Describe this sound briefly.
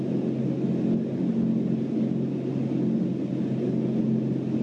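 Indoor skydiving vertical wind tunnel running: a loud, steady rush of air over a constant low hum from the tunnel's fans.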